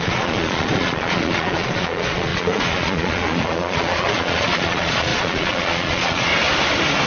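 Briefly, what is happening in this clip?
Hot-water pressure washer lance spraying a steady jet of water against a semi truck's cab and front steps, the spray spattering off the panels.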